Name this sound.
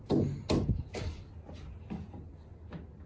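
knocks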